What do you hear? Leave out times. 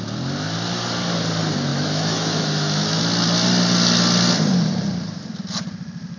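Kawasaki Brute Force 750 ATV's V-twin engine revving up and falling back again and again as its tyres spin through deep mud. Loud stretches of spraying mud and water come with the harder throttle bursts, between quieter spells of lower revs.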